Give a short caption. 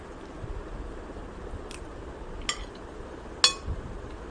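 Metal spoon clinking and scraping against a ceramic plate as rice is scooped up: many short, sharp clinks at an uneven pace, over a steady low background noise.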